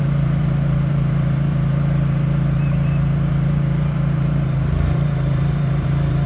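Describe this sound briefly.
Small engine of a ride-on bunker machine running steadily, a lawnmower-like hum, as it works to unclog a flooded golf sand bunker.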